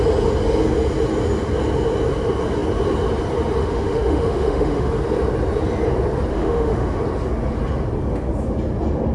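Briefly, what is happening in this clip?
Cabin noise of an MTR IKK-Train electric multiple unit running between stations.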